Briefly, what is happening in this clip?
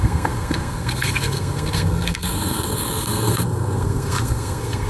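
Scattered metallic clicks and light scraping from handling a chainsaw's bar and chain and the sharpening tools, with no engine running.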